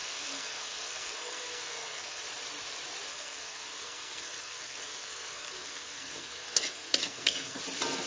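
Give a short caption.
Ground spice paste sizzling in hot oil in a metal wok, stirred with a metal spatula.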